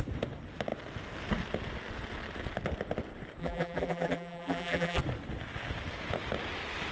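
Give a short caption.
Aerial fireworks going off in quick, irregular succession: many sharp bangs and pops from bursting shells.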